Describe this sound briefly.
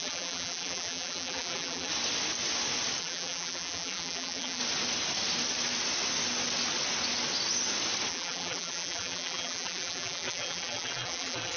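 Automatic kettle-popcorn processing line running: a steady, even, rain-like noise of machinery and popcorn moving through it, with faint steady hums underneath.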